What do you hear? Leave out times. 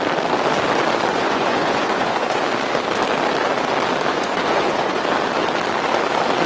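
Heavy rain pouring down steadily, a dense even hiss with the odd close drop ticking.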